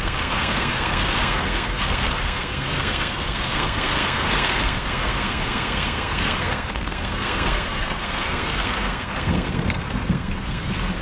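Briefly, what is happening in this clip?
Torrential thunderstorm rain beating on a car's roof and windshield, heard from inside the car.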